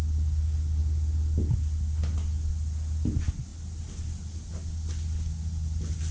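A steady low rumble, with a few faint clicks and knocks from the handheld camera and its mount as it is moved.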